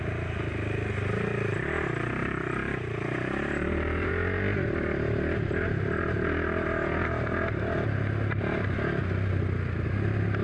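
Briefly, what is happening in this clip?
Honda 450 sport quad's single-cylinder four-stroke engine running hard under throttle, revving up and down as it is ridden along a dirt trail.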